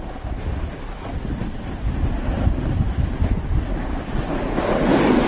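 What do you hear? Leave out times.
Wind buffeting the microphone.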